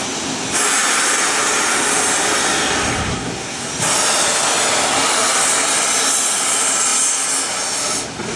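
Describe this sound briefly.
Steam locomotive, a Durango & Silverton K-36 2-8-2, venting steam with a loud hiss.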